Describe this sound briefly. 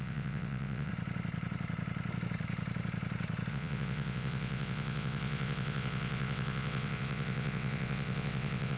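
Ducati Panigale V4's 90-degree V4 engine idling steadily.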